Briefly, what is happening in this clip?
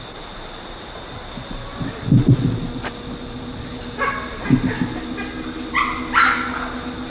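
Steady high-pitched insect chirring, with scattered low thumps and knocks.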